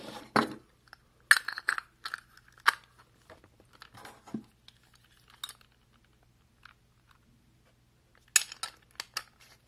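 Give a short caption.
Handling noise from a metal keypad deadbolt lock: scattered clicks, clinks and knocks as the cylinder, tailpiece and stainless keypad housing are turned over and knocked together in the hands, with quiet gaps between.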